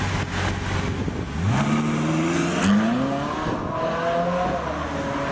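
Ferrari 458's V8 idling, then accelerating hard away: the revs climb steeply about one and a half seconds in, break at a gear change about a second later, and climb again before easing off near the end.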